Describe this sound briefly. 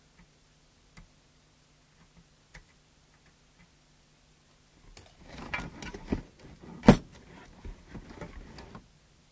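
Trimming tool scraping and prising at a broken tuning core in a CB radio coil.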